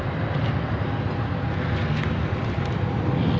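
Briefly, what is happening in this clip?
Diesel truck engine idling steadily.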